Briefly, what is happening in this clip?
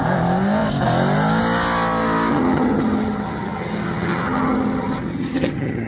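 Drift car sliding through a corner, its engine revving up and falling back several times, with tyre squeal and hiss over it.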